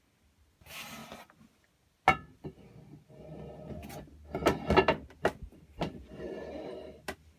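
Movable jaw of a Record No. 5 vise being slid into the vise body, steel sliding and scraping on metal, with several knocks and a sharp ringing clank a little after two seconds in.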